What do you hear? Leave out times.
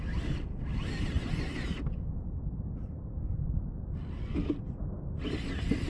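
SSD Trail King Pro RC rock crawler's electric motor and drivetrain whirring in stop-and-go spurts as it climbs a dirt and rock pile, with loose stones scraping and crunching under the tyres, over a steady low rumble.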